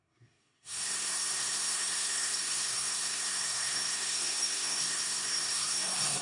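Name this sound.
power drill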